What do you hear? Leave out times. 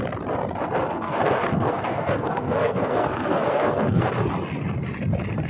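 Wind rushing and buffeting across the microphone of a moving motorbike, with road noise underneath, rising and falling in uneven gusts.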